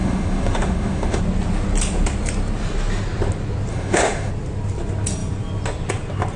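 Scattered light clicks and taps of hands working a cable against the motorcycle's plastic rear trim and handling a folding hex key set, with one sharper click about three and a half seconds in. A low steady hum runs underneath.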